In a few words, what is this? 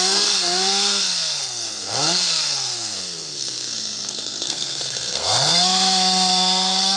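chainsaw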